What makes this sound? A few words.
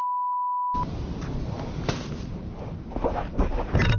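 censor bleep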